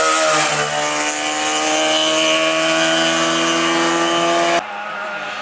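Trabant 601 rally car's two-stroke twin-cylinder engine at high revs: its note wobbles and dips as the car passes close, then climbs steadily as it accelerates away up the road. About four and a half seconds in it cuts off suddenly, leaving the fainter engine of a distant approaching rally car.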